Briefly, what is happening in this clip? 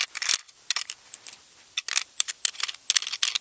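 Small plastic doll-sized school supplies clicking and clattering as they are put one by one into a small plastic tin, a quick irregular run of sharp clicks.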